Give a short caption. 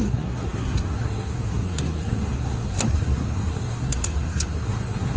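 Scattered small sharp clicks and taps of wire leads and connectors being handled.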